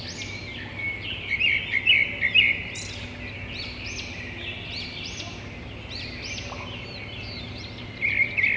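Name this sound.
waterfall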